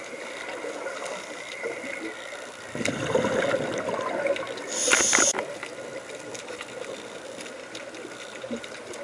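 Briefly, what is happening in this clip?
Scuba regulator breathing underwater.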